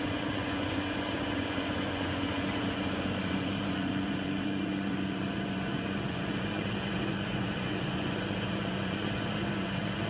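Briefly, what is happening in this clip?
1997 Peterbilt concrete mixer truck running, its engine driving the mixer drum, with a steady hum.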